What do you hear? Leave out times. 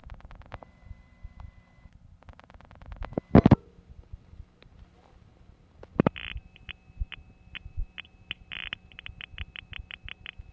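Telephone call recorded off the line while it is being connected through a crossbar 5 office: clicky noises from the exchange's switching equipment.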